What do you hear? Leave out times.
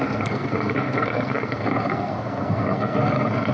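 Cold tap water running from a kitchen faucet into a stainless steel sink as raw chicken pieces are rinsed by hand under it.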